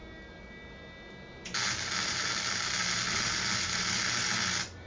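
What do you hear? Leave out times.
Steel frame supports being arc welded to the frame.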